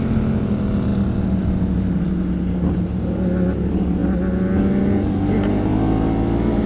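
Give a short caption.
Sport motorcycle engine running hard, its pitch repeatedly climbing and dropping as it revs out and changes speed, with wind noise on the microphone.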